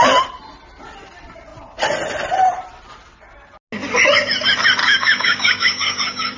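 A toddler laughing and squealing, then, after a cut, a loud, fast, even run of high pulses, several a second, over a steady low tone.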